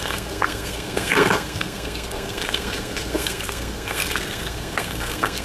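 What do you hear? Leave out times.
Plastic spoon scraping and knocking against a disposable aluminium foil pan as macaroni and cheese is stirred: scattered clicks and scrapes.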